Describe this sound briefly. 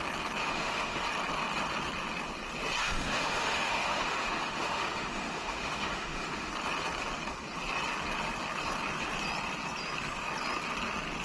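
Steady rush of flowing river water.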